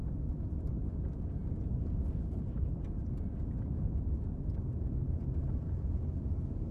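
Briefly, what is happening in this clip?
A car driving at a steady speed: a continuous low rumble of engine and road noise.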